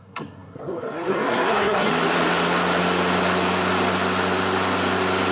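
A click, then the EGO 56V cordless lawn mower's electric motor and blade spin up, rising in pitch over about a second. It runs at a steady pitch with a hum over a rush of air from the blade, then winds down with falling pitch near the end.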